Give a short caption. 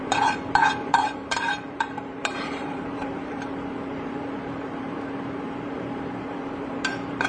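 A metal spoon clinking and scraping against a frying pan and a plate as sauce is spooned out, in three bursts of quick ringing clinks, over a steady low hum.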